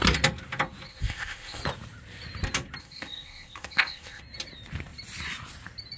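Scattered clicks and knocks of a Ural sidecar's seat and tonneau cover being lowered and handled back into place, the sharpest knock about three and a half seconds in.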